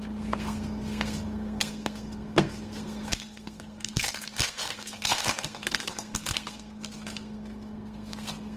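Trading cards being shuffled and flipped in the hands with small sharp clicks. About four seconds in comes a couple of seconds of crinkling and crackling as a foil trading-card pack wrapper is handled, then quieter handling.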